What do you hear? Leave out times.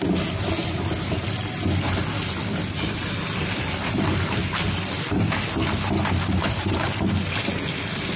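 Kitchen tap running as fresh green chilies are rinsed in a plastic colander.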